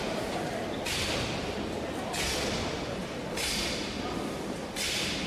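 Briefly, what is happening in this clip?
A taekwondo team performing a pattern in unison.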